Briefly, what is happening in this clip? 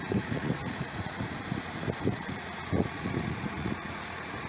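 Telehandler's diesel engine running slowly under light load as it tows a keelboat on a wheeled cradle.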